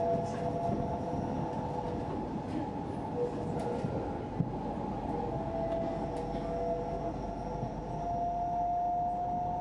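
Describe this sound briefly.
Inside a Kawasaki C151B metro train car running along the line: a steady rumble of wheels on rail, with a mid-pitched whine that keeps coming and going and an occasional sharp click.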